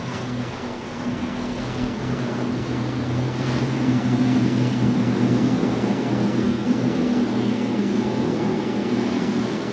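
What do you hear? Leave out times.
Outboard-powered boats running hard through rough inlet water: a steady engine hum under the rush of wake and waves, with wind noise on the microphone.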